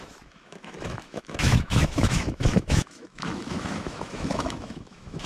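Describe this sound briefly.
Irregular crunching and rustling of a person moving about and handling gear in frozen snow.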